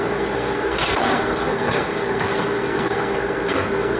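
Light knocks and rustles of fresh produce being picked up and set down by hand, the loudest about a second in and a few smaller ones after, over a steady low hum.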